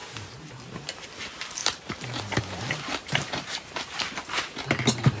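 Scattered clicks and crackles, with faint low voices murmuring a few times.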